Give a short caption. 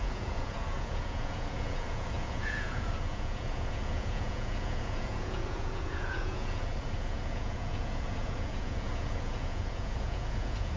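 Heavy Peterbilt 389 rotator tow truck driving at road speed, heard from inside the cab: a steady low diesel rumble with road noise.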